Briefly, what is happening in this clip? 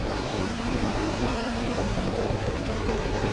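Wind rushing over a motorcycle rider's helmet-mounted microphone while cruising on the open road, with the engine running at a steady pitch underneath.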